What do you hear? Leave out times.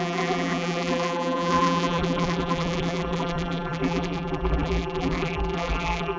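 Ferrari 333 SP's 4.0-litre V12 heard from on board at racing speed: it holds high revs with quick gear changes, its pitch falls as the car brakes and downshifts, and it sweeps back up as the car powers out of corners. A steady rush of wind and road noise runs under the engine.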